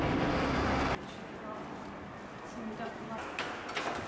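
Night street traffic noise for about a second, cutting off suddenly to a quiet indoor hush. Near the end there are two short clicks from a door handle and latch as the apartment door is opened.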